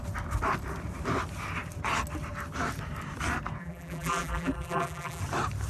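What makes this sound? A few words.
dog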